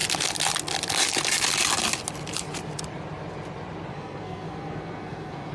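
Foil wrapper of a Topps Chrome baseball card pack crinkling and tearing as it is ripped open: a rapid run of crackles lasting about two seconds, a few stragglers after, then only a faint steady hum.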